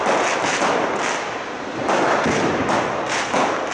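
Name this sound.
fireworks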